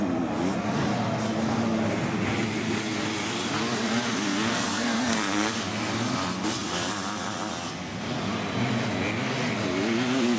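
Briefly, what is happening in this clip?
Sidecar motocross outfits racing, several engines at once, revving up and down in pitch as the riders open and close the throttle.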